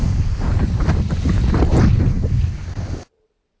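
Loud wind blasting the microphone of a camera mounted on a windsurf rig moving at speed through breaking waves, with water rushing and splashing under it. It cuts off suddenly a little over three seconds in.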